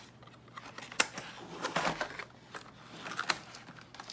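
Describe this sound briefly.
Cardboard box being opened by hand and a plastic blister tray slid out of its sleeve.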